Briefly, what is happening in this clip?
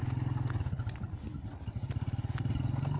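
Small motorcycle engine running at low speed along a rough dirt track, with scattered clatter from the bumps.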